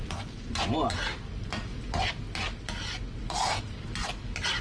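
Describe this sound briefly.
Chopped onion and garlic frying in oil in a metal wok, a steady sizzle.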